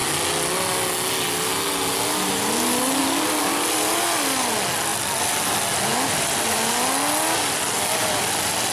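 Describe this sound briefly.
Several demolition derby car engines running and revving together in a constant loud din, their pitch rising and falling again and again.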